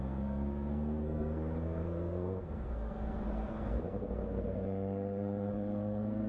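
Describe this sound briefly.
Sport motorcycle engine pulling under load while riding, its pitch climbing slowly through each gear.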